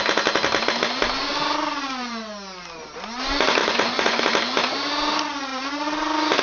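Nerf Rival Perses, a motorized flywheel blaster, firing fully automatic bursts of foam balls: a rapid clatter of shots over the whine of its flywheel motors. The firing stops about one and a half seconds in and the whine falls away, then the flywheels spin back up for a second burst, and a third burst starts near the end.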